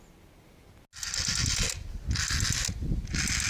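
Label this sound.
toy gun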